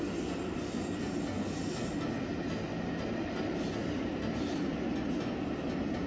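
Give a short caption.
Train of Pullman carriages rolling past at speed: a steady rumble of steel wheels on the rails.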